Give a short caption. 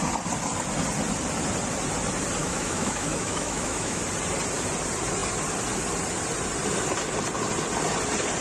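Muddy flash-flood torrent rushing past, carrying debris: a steady, dense rush of water.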